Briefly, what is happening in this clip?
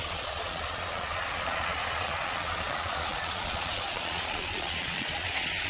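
Stream water rushing, a steady hiss that grows gradually louder.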